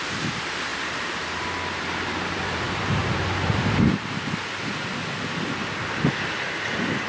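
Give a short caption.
ChME3 diesel-electric shunting locomotive approaching slowly with wagons: a steady low engine hum under irregular knocks and clanks from the wheels and couplings on the old track.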